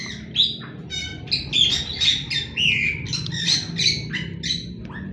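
Several aviary birds chirping and calling at once, a rapid overlapping run of short high notes with no pause.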